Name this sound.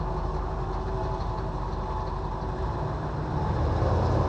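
motorhome engine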